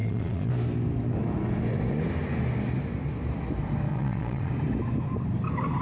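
Car engine running steadily, its revs rising and falling slightly a few times.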